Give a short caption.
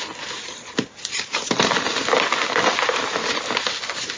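Blocks of glitter-coated gym chalk crushed and crumbled by hand, with dry crunching and crackling and loose chalk powder rustling between the fingers. The sound comes in irregular bursts of crisp snaps.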